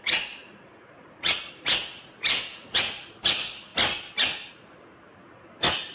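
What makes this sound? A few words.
parakeet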